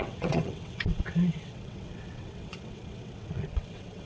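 Vise-Grip pliers clicking and tapping on a faucet cartridge's retaining nut as it is snugged up by hand: a few sharp clicks, with one heavier knock about a second in.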